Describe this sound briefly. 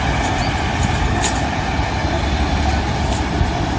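A heavy response truck's diesel engine and slow-moving trams on the rails.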